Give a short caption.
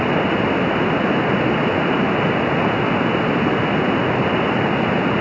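Small pressurized alcohol jet stove burning methanol under a steel mug of water, its flame making a steady, even rushing hiss with the stove at full pressure.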